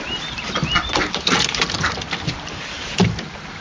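A wire crawfish trap handled and crawfish tipped into a plastic cooler: a run of irregular clicks and knocks, then one sharp knock near the end.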